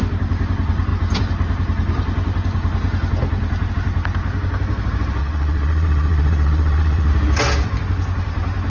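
Engine of a farm vehicle running steadily with a low, pulsing note while it reverses, getting a little louder about five seconds in. A sharp metallic clank sounds once near the end.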